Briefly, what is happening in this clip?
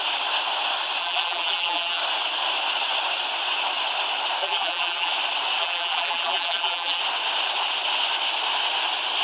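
Steady rush of river water pouring down a low cascade over rocks.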